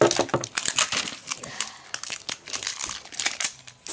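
Clear plastic parts bag crinkling and rustling in irregular crackles as it is handled.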